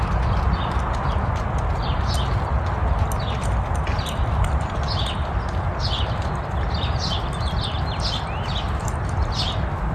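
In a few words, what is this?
horse hooves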